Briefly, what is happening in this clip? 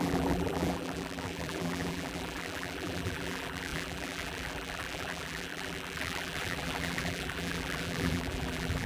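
Thunderstorm: steady rain hiss.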